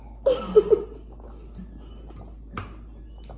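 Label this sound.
human voice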